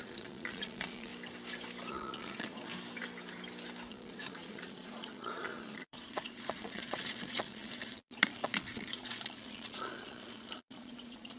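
Aerogarden Harvest hydroponic unit's water pump running, a steady low hum with a faint trickle of water. Over it come light rustles and small clicks as stevia plants are handled, with a louder leafy rustle near the end.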